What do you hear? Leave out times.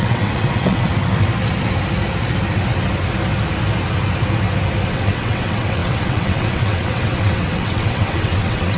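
Flour-dredged fish deep-frying in a pot of hot oil: a steady sizzling and bubbling over a low rumble.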